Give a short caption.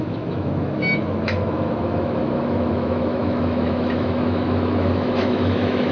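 Olympus CLV-180 endoscope light source running with its case open: a steady whirring machine hum with a steady tone in it, and a few faint clicks.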